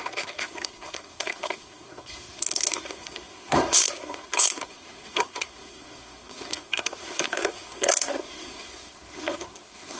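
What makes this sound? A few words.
ratchet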